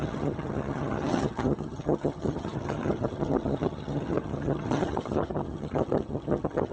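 Wind buffeting the microphone as a bicycle rolls fast down a rough dirt trail, with frequent rattles and knocks from the bike over the bumps, thickest in the second half.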